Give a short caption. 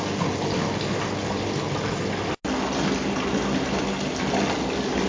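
Water from a small homemade rock fountain splashing and trickling steadily down its face into the pool at its base, with a steady low hum underneath.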